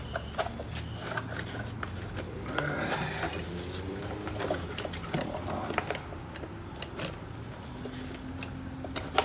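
Ford F-150 driver's seat belt assembly being handled: scattered light clicks and clinks of the metal latch plate and plastic trim cover as the webbing is worked out of the plastic piece, with one sharper click near the end.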